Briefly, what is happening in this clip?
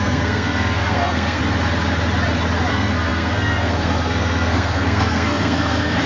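Fire truck engine running steadily to drive its water pump, a constant deep drone, under the chatter of a crowd of onlookers.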